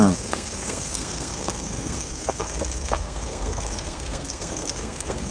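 Thin-sliced pork belly and scallops sizzling in hot fat: a steady hiss with scattered small crackles and pops.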